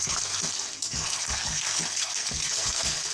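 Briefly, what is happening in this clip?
Fish thrashing at the surface of a tank, splashing water hard and continuously as they fight over bread thrown in to feed them.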